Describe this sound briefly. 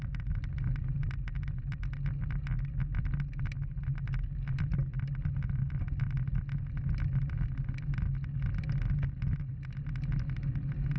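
Steady rumble of wind and road vibration picked up by a camera mounted on a road bike while riding on asphalt, with a strong low hum throughout.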